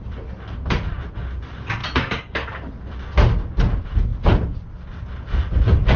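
Irregular knocks and clatter of the plastic panels and frame of a greenhouse shed being worked loose by hand overhead, with a few heavier thumps about halfway through.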